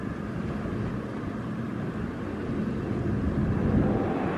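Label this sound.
dredger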